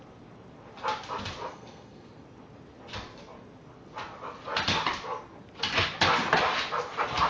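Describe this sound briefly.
Two dogs play-fighting.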